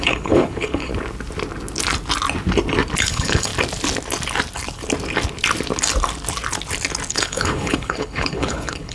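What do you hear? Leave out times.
Close-miked eating of roast pork knuckle and BBQ pork ribs: a steady run of crunchy bites and wet chewing, with many sharp clicks and smacks.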